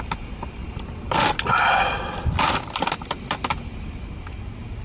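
Crisp packet crinkling and crackling while it is held up to the nose, with a long sniff of its smell about two seconds in. It goes quieter near the end.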